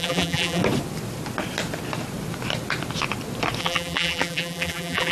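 Irregular light clicks and handling noise as hands work on a new mobile phone and its small plastic and paper parts, readying it to be switched on; the sharpest click comes about three and a half seconds in.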